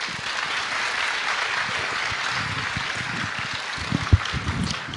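Audience applauding steadily, starting just after a spoken thank-you, with a few low thumps near the end.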